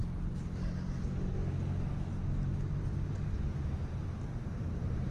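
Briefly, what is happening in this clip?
Road traffic at a signalled intersection.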